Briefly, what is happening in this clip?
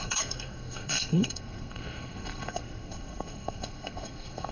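Scattered light metallic clicks, taps and scrapes of hand tools and small metal parts being handled while the oil level sensor is fitted inside a small stationary engine's crankcase.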